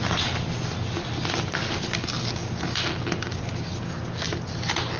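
Protective plastic film being peeled off a smartphone and handled: faint, scattered crackles and clicks, with one sharper click about three seconds in.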